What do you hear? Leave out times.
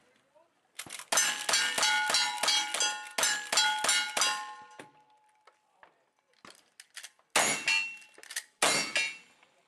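Gunshots in a cowboy action shooting stage, each answered by the ring of hit steel targets.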